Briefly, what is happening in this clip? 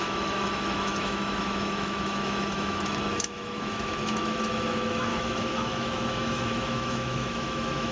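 Cabin noise of a Bombardier CRJ-200 taxiing onto the runway: the rear-mounted General Electric CF34 turbofans at low taxi power give a steady whine with several held tones over a rushing hum, the tones shifting slightly in pitch.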